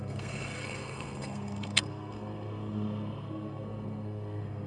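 A distant engine running steadily, a low drone. There is a single sharp click about two seconds in.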